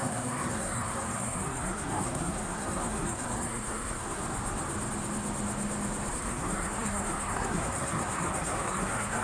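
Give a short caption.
Crickets trilling: a steady, very high, fast-pulsing chirr with no breaks, over a faint low rumble.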